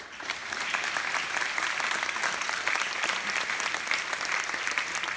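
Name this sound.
applause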